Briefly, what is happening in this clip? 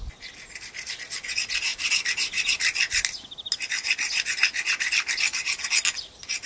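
Hand work with a tool: scattered clicks and soft knocks.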